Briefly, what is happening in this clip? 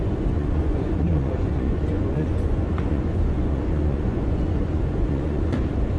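Steady hum and hiss of a busy restaurant dining room, with faint voices in the background and a few light clicks of utensils and dishes at the table.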